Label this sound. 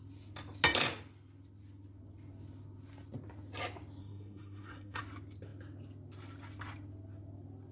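spoon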